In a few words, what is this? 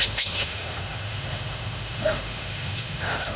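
baby monkey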